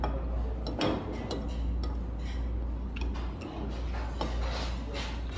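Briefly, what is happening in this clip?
Eating at the table: chewing, with scattered light clicks and clinks of chopsticks against a bowl.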